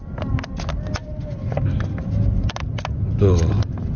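Plastic water bottle crackling and clicking as it is turned and gripped in the hand, a string of short irregular clicks.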